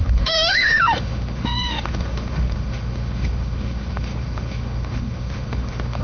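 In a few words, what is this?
kitten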